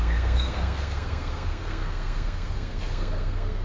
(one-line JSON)
{"title": "Taipei, Taiwan - In the restaurant", "date": "2012-06-04 17:53:00", "description": "In the restaurant, Sony PCM D50 + Soundman OKM II", "latitude": "25.03", "longitude": "121.52", "altitude": "15", "timezone": "Asia/Taipei"}